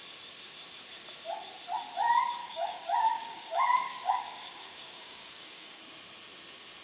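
Steady high-pitched drone of summer insects, most likely cicadas. Around one and a half to three and a half seconds in, a quick run of about eight short calls, each rising sharply and then holding its pitch, stands out above it.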